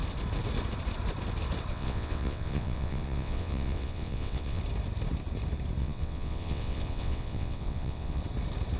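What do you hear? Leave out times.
Steady wind rush over the microphone mixed with the running single-cylinder engine of a Yamaha Ténéré 250 motorcycle cruising at road speed, heard from on the bike itself.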